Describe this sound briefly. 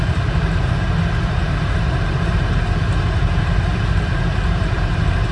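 Steady low rumble with an even hiss over it, heard from inside a semi-truck's cab while the truck is being washed with brush and water.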